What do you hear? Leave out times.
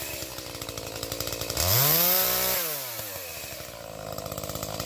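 Gas chainsaw cutting firewood.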